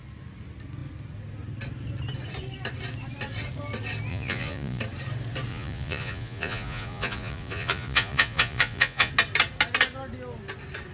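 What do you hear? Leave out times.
Metal spatulas chopping and scraping egg and masala on a hot flat griddle (tawa), with food sizzling.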